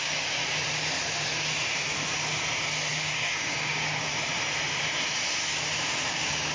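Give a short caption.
Airbus A320's twin jet engines running at taxi power close by: a steady jet whine with a high fan tone over a low hum.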